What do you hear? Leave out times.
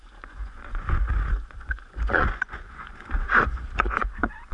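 River water sloshing and splashing against the inflatable hull of a river catamaran, heard close to the microphone, over a steady low rumble, with scattered knocks.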